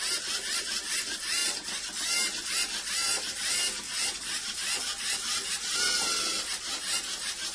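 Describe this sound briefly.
Lego Mindstorms EV3 robot's electric drive motors and plastic gears whirring as it steers itself along a line, with short whines that rise and fall in pitch as the wheels keep changing speed to correct its course.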